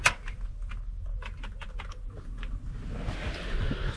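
Light knocks and clicks, two sharper ones right at the start, over a low steady rumble.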